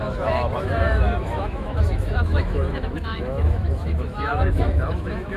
Aarau, Walk, Evening before Maienzug, Schweiz - Vorabend1
A short walk through Milchgasse, Rathausgasse to Kirchplatz, where canons are going to be prepared. Note the quite different sound compared to earlier walks.